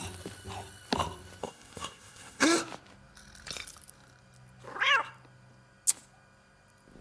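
A cat meowing twice, about two and a half seconds in and again about five seconds in, between scattered sharp clicks and knocks.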